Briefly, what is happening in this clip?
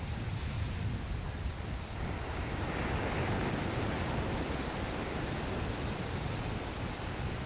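Steady rushing noise of surf on a sandy beach mixed with wind buffeting the microphone, which gives a heavy, uneven low rumble.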